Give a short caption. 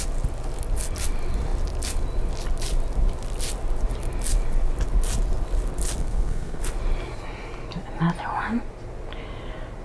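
Close-mic ASMR cleansing sounds: a damp cloth rubbed and dabbed against the microphone, giving an irregular run of soft crackling clicks.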